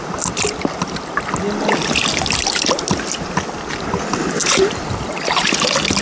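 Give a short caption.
River water rushing over a shallow, fast current, with uneven surges of splashing.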